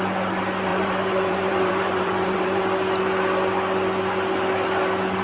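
Steady electrical hum with a hiss over it from a powered-up bandsaw blade butt welder, holding at one level throughout.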